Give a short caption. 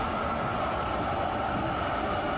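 Blue-and-white Zurich Tram 2000 tram running past with a steady high-pitched whine over a low rumble. The whine grows louder.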